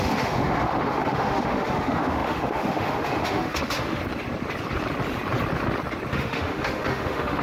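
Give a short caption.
Passenger train coach running along the track: a steady rumble with irregular sharp clicks as the wheels pass over rail joints.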